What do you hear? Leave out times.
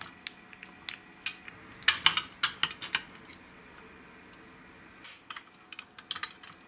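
Clicks, taps and rattles of small die-cast and plastic toy vehicles being handled and moved about on a wooden tabletop.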